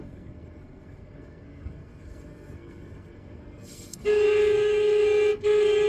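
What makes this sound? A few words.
car horn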